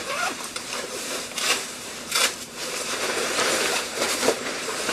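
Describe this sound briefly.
Someone unpacking luggage: rustling of a bag and clothing, with scattered sharp clicks and knocks from clothes hangers, cupboard fittings and items being set down, over a faint steady hum.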